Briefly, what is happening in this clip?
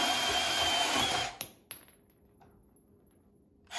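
Milwaukee M18 FUEL brushless compact cordless bandsaw cutting through 3/4-inch galvanized steel pipe.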